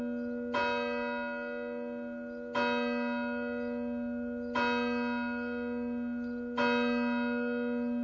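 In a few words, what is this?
church bell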